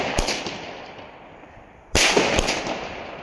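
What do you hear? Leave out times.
Consumer firework battery firing aerial bursts.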